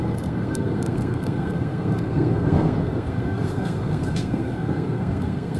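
Passenger railway carriage rolling along the track, heard from inside its rear vestibule: a steady low rumble of wheels on rails, with scattered short sharp clicks as the wheels run over the station's switches and rail joints.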